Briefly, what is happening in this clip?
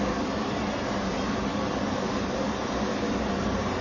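Hand-held gas torch flame rushing steadily as it heats a metal ring on a soldering block.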